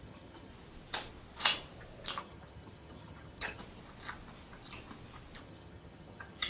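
A person chewing a mouthful of corned beef sub with the mouth closed: irregular wet mouth clicks and smacks, about eight in all, the loudest about one and a half seconds in.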